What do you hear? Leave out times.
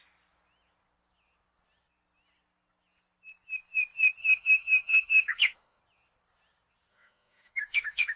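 A bird chirping in three bursts of quick repeated high notes, with near silence between the bursts.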